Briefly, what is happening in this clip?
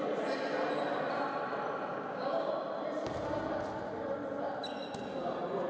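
Handball players calling out in a large reverberant sports hall, with the ball bouncing on the court floor and short, high squeaks scattered through.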